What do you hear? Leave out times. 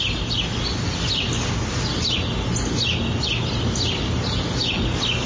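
Birds chirping in quick repeated calls over a steady low rumble.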